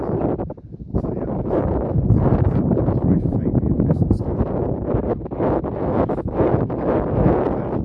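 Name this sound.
wind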